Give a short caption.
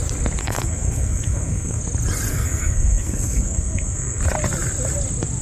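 Wind buffeting the phone's microphone in a low rumble.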